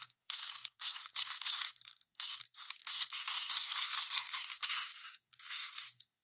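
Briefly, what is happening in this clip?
A clear plastic bag of airsoft BBs being handled: crinkling plastic and rattling BBs in irregular bursts.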